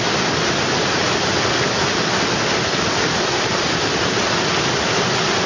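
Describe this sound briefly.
Steady rushing of whitewater from the Capilano River rapids in a rock canyon.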